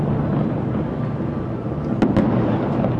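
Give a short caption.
Aerial firework shells bursting in a fireworks display.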